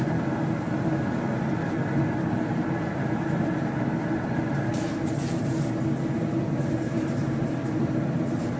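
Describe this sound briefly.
A Camp Chef SG pellet smoker, lid open, running with a steady, even hum from its fan and fire. A few light knocks come through as the ribs are laid on the grates.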